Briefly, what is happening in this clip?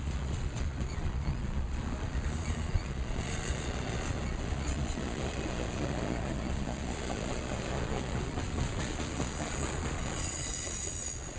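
Double-stack intermodal container train's well cars rolling past at close range: a steady low rumble and clatter of steel wheels on rail.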